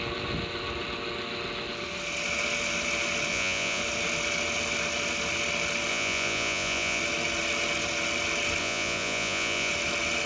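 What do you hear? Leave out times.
Electric drill motor running steadily, spinning the core wire so a thin wire winds around it into Clapton wire.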